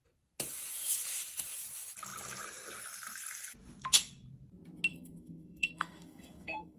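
Liquid from a soda can pouring and fizzing for about three seconds. Then comes one sharp click, followed by a few lighter metallic clicks as the can's top and tab are handled.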